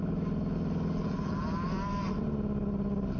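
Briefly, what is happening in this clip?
A field of enduro race cars running laps, several engines at once revving up and easing off as they pass.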